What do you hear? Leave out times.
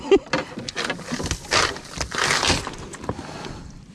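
A wet cast net full of fish being shaken out over a small boat's floor: irregular rustling, dripping and splashing as fish and water drop from the mesh and are pulled free by hand.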